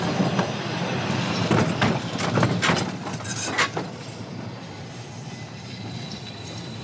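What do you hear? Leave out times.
Leeds double-deck electric tram no. 180 running over pointwork and past, its wheels clacking over the points and rail joints.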